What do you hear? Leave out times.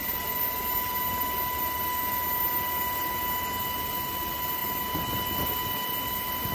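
Helicopter heard from inside its cabin with the side door open: steady engine and rotor noise with a high whine over it.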